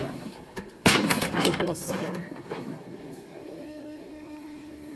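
Knocking and clattering as hinged tile-sample display panels are swung over, twice, then a steady low hum.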